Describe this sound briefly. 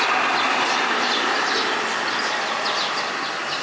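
Embraer 175 regional jet climbing out after takeoff.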